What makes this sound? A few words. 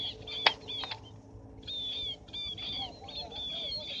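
munia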